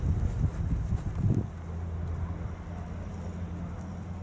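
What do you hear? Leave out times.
Wind buffeting the microphone of a handheld camera carried outdoors, in irregular gusts.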